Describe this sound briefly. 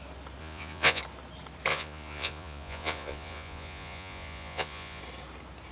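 Scattered light clicks and knocks from plastic water bottles being set in place on a foam target block, with occasional footsteps, over a low steady rumble.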